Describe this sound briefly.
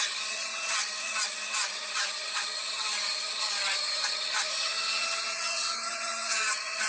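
Dremel rotary tool with a sanding drum running in a steady whine, grinding a dog's toenails, with many short rasps as the nail is dabbed against the spinning drum. The whine's pitch sags briefly now and then as the drum is pressed onto the nail.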